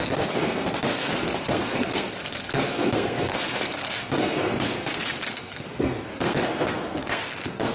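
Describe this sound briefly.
Ground-placed consumer firework cakes firing a rapid, unbroken barrage of shots, with bursts and crackle overhead.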